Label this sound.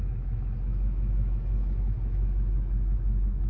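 car engine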